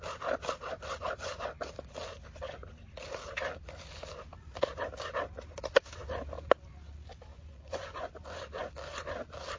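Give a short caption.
Large knife chopping a red onion on a plastic cutting board: quick runs of knife strokes against the board.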